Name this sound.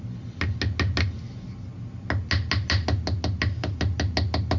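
hammer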